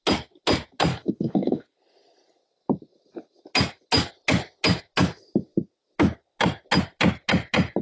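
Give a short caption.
Hammer blows on a wooden block, driving the ribs of a birch bark canoe into place.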